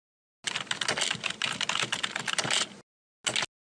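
Rapid computer-keyboard typing for about two seconds, then a single click about half a second later, as of text typed into a search box and the search button pressed.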